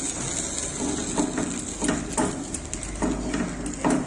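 Silicone pastry brush dabbing and stroking butter onto a slice of bread in a frying pan: soft, irregular pats and light taps, the loudest near the end, over a faint steady hiss.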